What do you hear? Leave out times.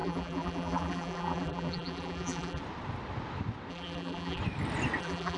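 Steady wind and rolling road noise on a GoPro's microphone while riding a bicycle, with a few brief high chirps now and then.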